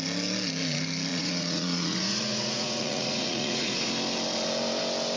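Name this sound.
speedboat engine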